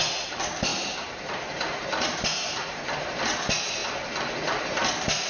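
Hit-and-miss stationary engine running, with a sharp firing bang about every one and a half seconds, four in all, and lighter clicking and clatter between the firings.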